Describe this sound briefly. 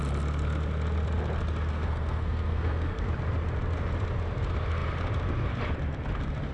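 Motorcycle riding noise picked up by an action camera: heavy wind rumble on the microphone, steady throughout, over the motorcycle's engine running underneath.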